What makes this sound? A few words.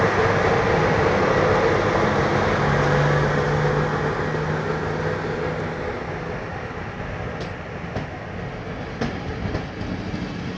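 train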